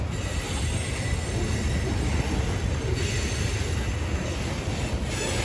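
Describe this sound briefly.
Tank cars of a freight ethanol train rolling past on the rails: a steady low rumble of steel wheels on track, with brief sharper wheel noises now and then.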